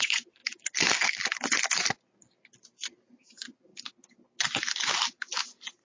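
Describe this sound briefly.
Foil trading-card pack wrappers and cards being handled.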